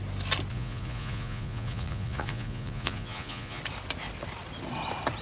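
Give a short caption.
A kitchen knife slicing raw koi fish meat on a wooden cutting board, with scattered knocks of the blade against the board.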